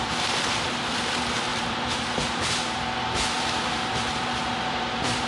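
Plastic wrapping rustling and crinkling in short bursts as wrapped exhaust parts are handled and pulled out of a cardboard box, with one sharper crackle a little before the middle. A steady hum sits underneath.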